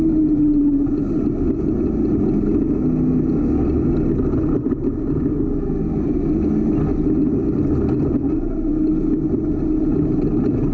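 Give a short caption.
Ultra4 off-road race car's engine running continuously under load as it drives a rough trail, heard on board.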